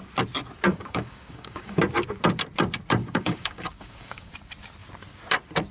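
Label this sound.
spanner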